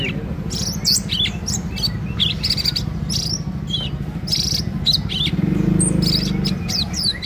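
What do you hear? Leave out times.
Orange-bellied leafbird (cucak cungkok) singing a long, fast, varied run of sharp chirps, whistles and quick pitch glides, with hardly a pause. A steady low hum runs underneath.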